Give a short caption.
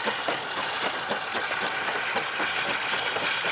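Southern Railway Q class 0-6-0 steam locomotive No. 30541 passing with a steady hiss of steam.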